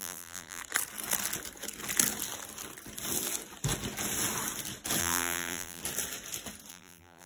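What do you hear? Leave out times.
Plastic wrapping crinkling and rustling as a rolled diamond painting canvas is unwrapped and unrolled by hand.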